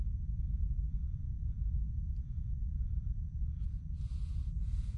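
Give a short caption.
Deep, steady rumble of a spacecraft's engines accelerating hard, as designed for film.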